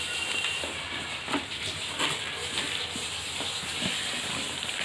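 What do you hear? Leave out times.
Cardboard box being opened by hand: cardboard flaps and packing tape rustling and scraping, with scattered sharp taps and knocks.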